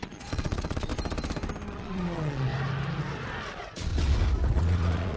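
Rapid anti-aircraft machine-gun fire in a movie battle soundtrack, then a diving plane's falling engine whine, then a deep explosion about three and a half seconds in.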